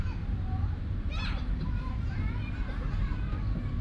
東山街孔廟廣場, Hsinchu City - Childrens play area
Childrens play area, in the park, traffic sound, Binaural recordings, Sony PCM D100+ Soundman OKM II